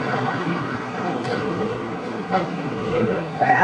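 A motor vehicle passing, a steady rumble throughout, with low voices near the end.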